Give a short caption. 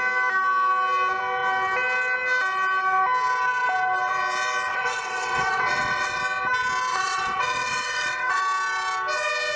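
Sirens of several emergency vehicles passing in a convoy.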